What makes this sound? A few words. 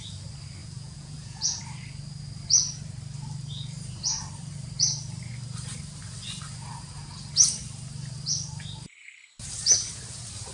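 bird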